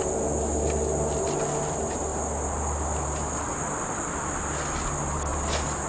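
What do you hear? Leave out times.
A steady, high-pitched insect chorus.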